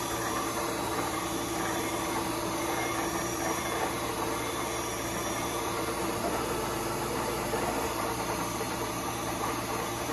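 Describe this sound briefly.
Tree 425 Journeyman CNC knee mill's spindle running steadily, with the hum of its servo axes as it works through a programmed drilling cycle.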